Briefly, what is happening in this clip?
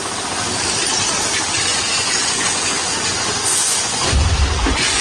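Mine-train roller coaster running through a tunnel, its cars rattling on the track.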